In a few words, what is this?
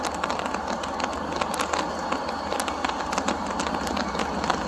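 outdoor ambience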